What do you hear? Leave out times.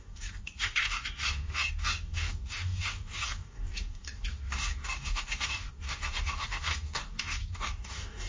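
Wet, rusty car-body sheet-metal pieces being lifted out of a citric-acid bath and handled: water dripping off them, with irregular rubbing and scraping on the metal and a few louder clatters.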